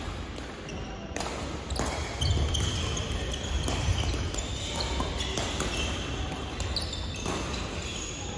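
Badminton rally: sharp racket strikes on the shuttlecock and sport shoes squeaking on the court floor, over the general din of the hall, with a low rumble that grows about two seconds in.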